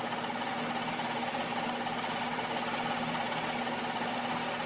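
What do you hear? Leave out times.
Metal lathe running under power while a boring bar bores out a stator: a steady mechanical hum and whine of motor and gearing.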